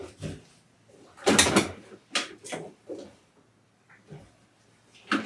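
Clothes rustling and swishing as they are dropped and pushed into a top-loading washing machine drum, in several short bursts, the loudest about one and a half seconds in and near the end.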